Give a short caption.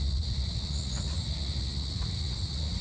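Steady, high-pitched chorus of crickets or similar insects.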